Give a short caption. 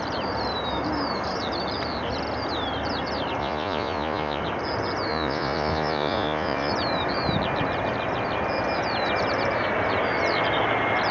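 A small songbird sings a rapid, unbroken run of chirps over the steady rush of an approaching Airbus A321's two CFM56 turbofan engines, which slowly grow louder.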